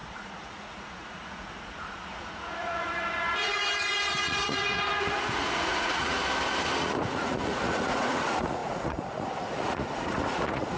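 Keihan 2200-series electric train sounding its emergency warning horn, one held blast starting about three seconds in and lasting around three seconds. The train then passes close by, its wheels clattering over the rail joints in a quickening run of clacks near the end.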